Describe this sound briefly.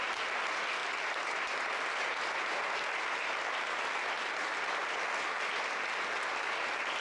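Audience applauding, a dense, even clapping held at a steady level throughout.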